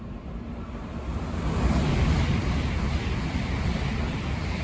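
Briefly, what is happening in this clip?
Shinkansen bullet train passing through the station at speed on the non-stop track without stopping.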